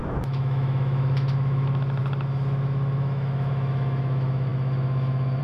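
Low rumble of a demolition blast dying away, cut off after about half a second by the steady hum of a Bradley fighting vehicle's diesel engine idling close by. A few sharp clicks and a short run of ticks sound over the idle.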